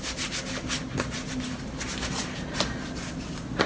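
A face wipe rubbed over the skin in quick, repeated scratchy strokes, several a second, wiping off excess foundation; faint.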